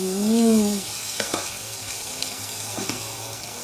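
Vegetables sizzling in a frying pan as they are stir-fried with a spatula, which knocks against the pan three times. A short vocal sound from the cook comes at the start.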